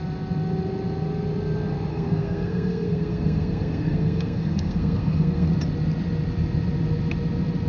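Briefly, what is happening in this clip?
An Airbus A320's jet engines heard from inside the cabin, spooling up for takeoff: a deep roar with a whine that rises in pitch.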